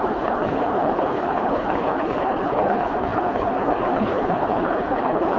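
Shallow mountain stream running steadily over rocks and riffles, with one small tap right at the start.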